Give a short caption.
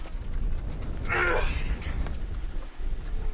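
Men grunting and shouting with effort as they lift and push a side-by-side UTV up a rock ledge: several short strained cries, a few sharp knocks, and a steady low rumble underneath.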